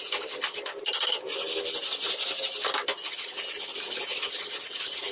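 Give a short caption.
A flat wooden block scrubbed hard back and forth over the rusty steel blade of a meat cleaver, wet in a tub of water, scraping the rust off.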